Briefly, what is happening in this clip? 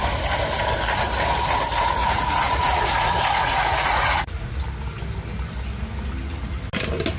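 Hot water pouring in a steady stream from a gooseneck kettle into an AeroPress.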